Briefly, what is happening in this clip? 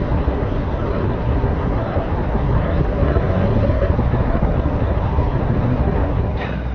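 2015 KTM 690 Enduro R's single-cylinder engine ticking over.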